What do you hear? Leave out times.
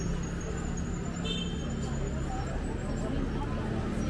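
Busy pedestrian street ambience: passers-by talking over a steady low hum of a running vehicle engine, with a few brief high chirps.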